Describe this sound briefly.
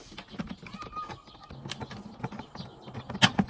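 Hard plastic dashboard trim being handled as an air vent is pressed and clipped into a new stereo surround.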